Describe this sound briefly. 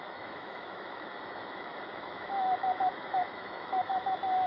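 Marc NR-52F1 Pathfinder shortwave receiver's speaker playing a keyed Morse code tone over steady band hiss.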